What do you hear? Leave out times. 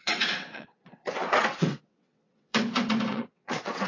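Dishes clattering and clinking in a string of short bursts as someone rummages through them for a small plate.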